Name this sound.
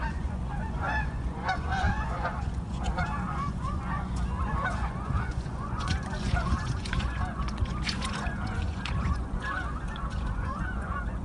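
goose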